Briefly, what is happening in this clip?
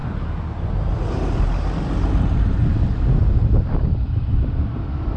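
Road traffic passing on the highway alongside: steady noise of cars and trucks going by.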